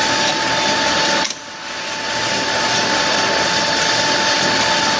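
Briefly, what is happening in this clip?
Automatic vacuum investment mixer running, its stirrer motor and vacuum pump giving a steady hum with a constant whine, while the investment is drawn down into the steel flasks under vacuum.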